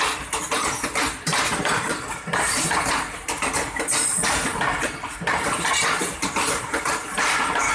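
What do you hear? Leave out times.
Passenger coaches of an express train rolling slowly past at close range. Their steel wheels on the rails and joints, and the running gear, make a dense, continuous metallic clatter and clanking that stays at the same level throughout.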